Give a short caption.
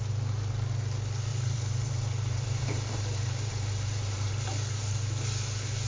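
Mola fish and sponge gourd curry sizzling and bubbling in a kadai just after a little water has gone in, stirred now and then with a wooden spatula, over a steady low hum.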